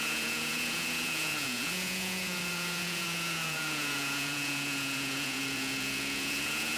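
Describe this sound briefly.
Pit bike engine running hard, its pitch climbing and falling with the throttle and jumping abruptly several times at gear changes. Steady wind rush and a constant high whine run underneath.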